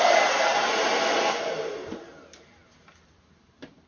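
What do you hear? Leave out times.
Hand-held blow dryer running steadily, blowing poured acrylic paint across canvases.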